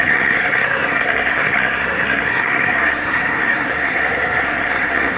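Diesel shunting locomotive running steadily as it moves a string of tank wagons, with faint high chirps repeating over the engine noise. Near the end a loud steady tone starts suddenly.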